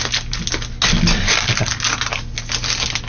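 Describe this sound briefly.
Foil Pokémon booster pack wrapper crinkling and tearing as the pack is opened.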